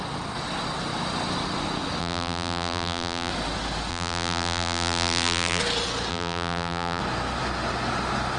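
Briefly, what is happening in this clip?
Shantui SD16 bulldozer's diesel engine running steadily under load as it pushes soil and rocks.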